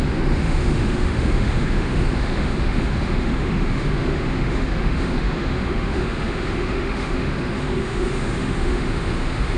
Dongshan Station, Yilan County - In the station hall
In the first floor lobby of the station, At the top of the track, After the train arrived at the station, Again, off-site Binaural recordings, Zoom H4n+ Soundman OKM II
Yilan County, Taiwan